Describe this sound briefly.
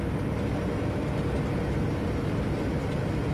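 Steady drone of a semi-truck's engine and tyre noise, heard inside the cab while cruising on the highway.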